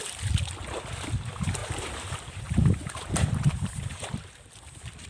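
Shallow water sloshing and splashing in uneven surges as hands grope under submerged rocks for stone crabs, over a low wind rumble. It is loudest about three seconds in and dies down near the end.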